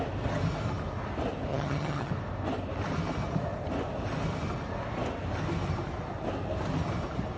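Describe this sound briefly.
Rotary premade-pouch packing machine running at production speed. Steady mechanical clatter with frequent sharp clicks.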